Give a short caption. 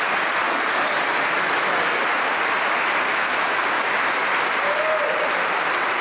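Audience applauding steadily, without a break.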